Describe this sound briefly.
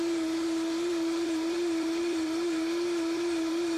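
Vitamix 5200 blender running on high with a steady pitch, liquefying vegetables and ice into juice.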